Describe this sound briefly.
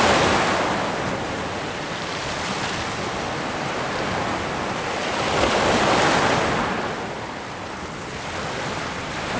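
Ocean surf: waves breaking and washing up a shore.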